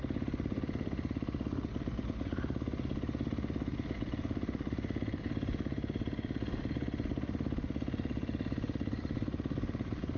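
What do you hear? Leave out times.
Motocross bike's engine running steadily at low speed, heard close up.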